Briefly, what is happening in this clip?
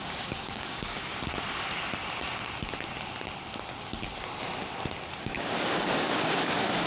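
Heavy rain falling and spattering on wet pavement and water.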